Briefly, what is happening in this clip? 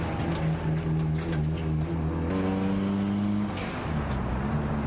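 Nissan Silvia S13's turbocharged SR20DET engine heard from inside the cabin while driving.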